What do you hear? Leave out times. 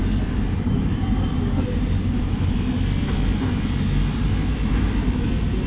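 Water from a hose spraying onto a whole tuna and the wet floor, an even hiss over a steady low rumble.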